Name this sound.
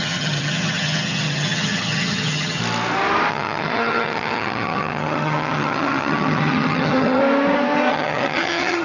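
race car engine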